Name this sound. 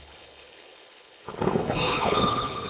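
thunderstorm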